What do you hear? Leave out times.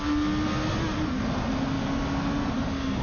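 Honda CB650R's A2-restricted (35 kW) inline-four engine on a 0–100 km/h launch: revs held steady at a standstill.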